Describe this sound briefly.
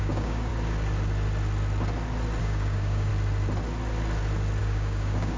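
REED A30HP Rockmaster concrete line pump running steadily under load while pumping pea-gravel concrete.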